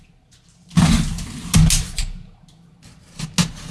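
Seals being cut and a cardboard box being opened by hand: a short rustling scrape about a second in, a sharp click just before two seconds, and a few lighter clicks near the end.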